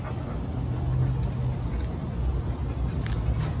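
A puppy panting in the heat, faintly, over a steady low rumble on the phone's microphone.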